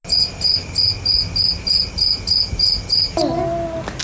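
Crickets chirping in an even rhythm, about three high chirps a second, which stop abruptly near the end.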